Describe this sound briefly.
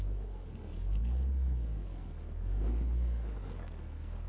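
Off-road vehicle's engine and drivetrain running as it crawls over rough ground, heard from under the chassis as a heavy low rumble.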